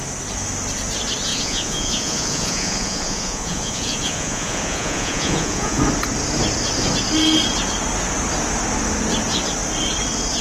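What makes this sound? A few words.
insects and birds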